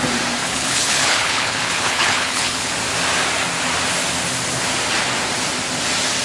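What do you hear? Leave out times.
Car wash spray wand blasting water against a car's body, a steady hiss of spray.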